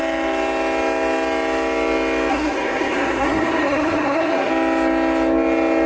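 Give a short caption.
Chime air horn of CSX locomotive 3194, a GE ES44AH diesel, blowing three blasts.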